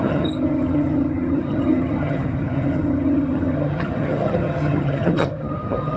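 Cat 950M wheel loader's diesel engine and hydraulics running under load, heard from inside the cab, with a steady whine that stops about three and a half seconds in and a sharp click near the end.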